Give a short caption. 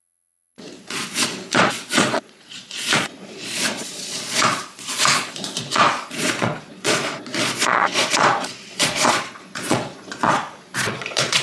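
Food-preparation sounds: a knife cutting on a plastic cutting board, and a spoon scraping tuna out of a tin into a plastic mixing bowl, heard as irregular knocks and scrapes.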